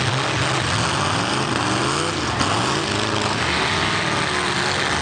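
Several demolition derby cars' V8 engines revving hard, the pitch rising and falling as the cars push against each other on the dirt.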